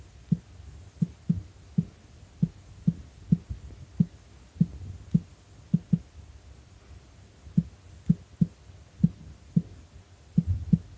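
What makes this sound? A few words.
knocks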